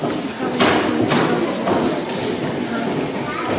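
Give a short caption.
Background chatter of people talking in a room, with irregular sharp clacks like hard-soled shoes stepping on a hard floor.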